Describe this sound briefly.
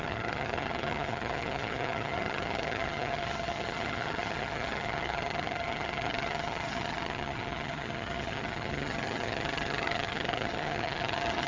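Aérospatiale SA365N1 Dauphin helicopter running on the ground with its rotor turning while taxiing before take-off.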